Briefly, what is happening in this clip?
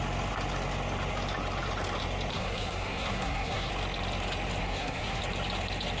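Tractor diesel engine running steadily while driving a rotary tiller through soil.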